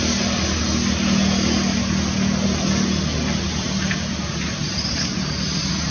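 Steady low mechanical hum, like a motor running, under constant background noise.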